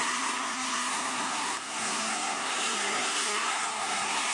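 Pickup truck engine revving hard as the truck powers through a mud bog. The revs rise and fall over a dense rush of noise.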